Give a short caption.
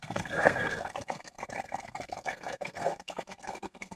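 Small mossy-rock waterfall: a thin trickle of water dripping and splashing into a shallow pool, a steady patter of many small drops.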